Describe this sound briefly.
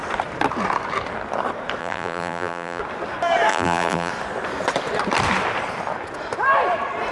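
Ice hockey play heard on a player's body mic: skates scraping the ice, with many sharp clacks and knocks of sticks, puck and boards.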